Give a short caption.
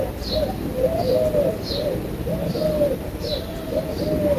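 Birds calling.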